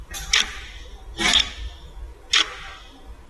Sound effects > Objects / House appliances
Clock Ticking(echo)
Clock ticking with a slight echo. Recorded with Rode NT1a microphone.
Ticking, Tick, Clock